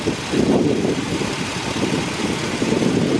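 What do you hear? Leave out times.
2005 GMC Sierra 1500's 5.3-litre V8 engine running, a rough low rumble.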